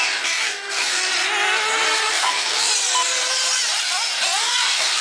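Several 1/8-scale off-road RC buggies' small nitro engines running on the track, revving up and down as they accelerate and brake, their overlapping whines rising and falling.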